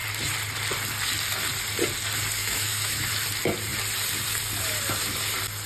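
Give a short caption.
Minced pork sizzling in hot oil in a wok.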